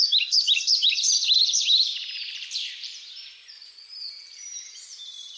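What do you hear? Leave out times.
Birdsong.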